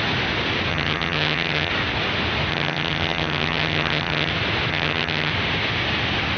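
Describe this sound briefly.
Steady rushing of the Hogenakkal waterfall's cascading water, an even roar with no change in level.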